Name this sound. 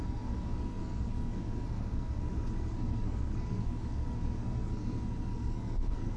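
background noise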